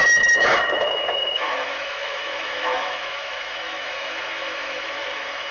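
Model train rolling along its track, its wheels clicking over the rail joints, then coming to a stop about a second in, leaving a steady mechanical hum.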